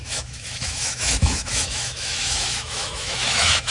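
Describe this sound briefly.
Cloth shop rag rubbed back and forth over the rubber sidewall of a Craftsman lawn mower front tire, in quick repeated scratchy strokes, with a few dull low thumps in between.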